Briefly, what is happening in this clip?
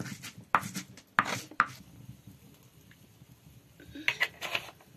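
A round hand stone rubbed and rocked on a flat stone slab, grinding food by hand, with repeated scrapes and knocks.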